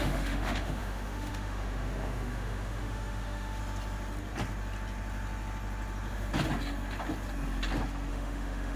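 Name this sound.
backhoe loader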